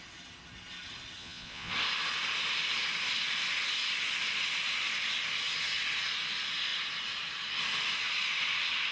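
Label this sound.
steam locomotive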